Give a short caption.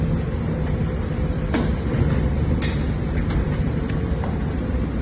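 Photovoltaic panels of a mobile solar light tower being slid out on their metal frame.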